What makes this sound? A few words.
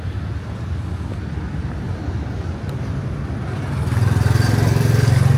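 motor vehicle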